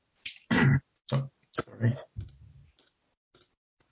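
A man's short wordless vocal sounds, a few brief voiced noises, mixed with sharp clicks, then a pause.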